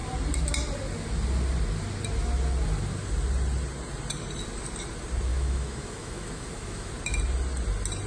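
Beef steaks sizzling steadily in a hot frying pan, with a few light clinks of dishware against the pan as sliced onion and peppers are added.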